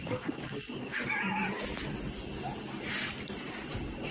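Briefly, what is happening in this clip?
Crickets trilling steadily in two even, high-pitched tones, with faint scattered low noises underneath.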